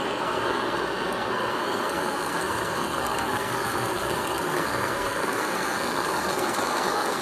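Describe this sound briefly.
Handheld butane blow torch burning with a steady, even hiss of the flame.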